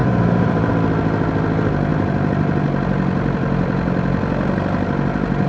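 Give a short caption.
Suzuki GSX-R600's inline-four engine running on the road at low speed.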